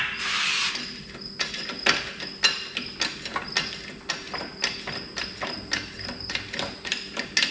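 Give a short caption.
Irregular metal clinks and knocks of a lifting chain and hook as a cherry picker is positioned and its chain hooked to a tractor's hydraulic unit, with a steady high-pitched tone underneath.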